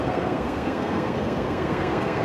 Glockenschlag. Am Schluss ein Männerchor.
Museumstrasse, Zürich, Switzerland, 15 June 1998